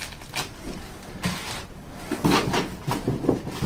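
Plastic packaging crinkling and cardboard rustling in irregular short bursts as accessories are handled and taken out of a monitor box.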